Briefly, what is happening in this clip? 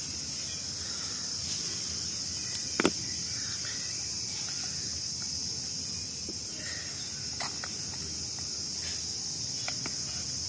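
Crickets chirring steadily in a high-pitched drone, with a few sharp clicks and taps from handling the paper pieces and glue stick.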